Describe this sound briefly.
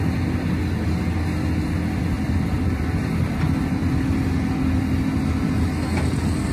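Caterpillar 320C excavator's diesel engine running steadily as it digs, with a few short clanks and knocks.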